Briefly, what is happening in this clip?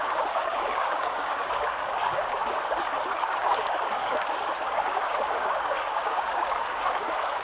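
Shallow stream flowing over a stony bed, a steady rush of running water.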